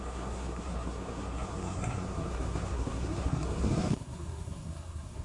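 Motorcycle running on the move, growing louder over about four and a half seconds, then cutting off abruptly to a quieter stretch of the same riding sound.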